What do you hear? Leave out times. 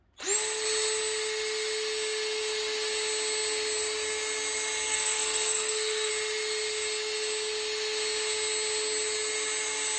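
Cordless drill spinning a chamfering cone against the top edges of a V8 engine block's cylinder bores, deburring them to break the sharp corners so the pistons go in without damaging the rings.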